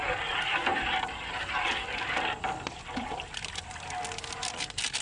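Water running and splashing, loudest for about the first two and a half seconds.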